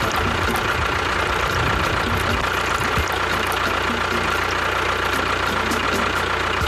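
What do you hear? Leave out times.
Mini tractor running steadily.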